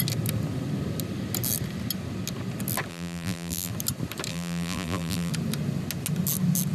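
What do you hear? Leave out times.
Socket ratchet on a long extension clicking in quick, irregular runs while a bolt on the front VTEC solenoid assembly is turned.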